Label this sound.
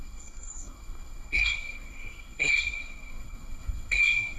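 magpie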